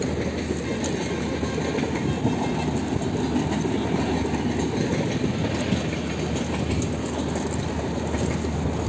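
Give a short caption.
Steady rumbling noise throughout.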